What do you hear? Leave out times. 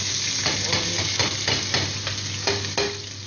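Chopped onion sautéing in hot cooking oil in a pan.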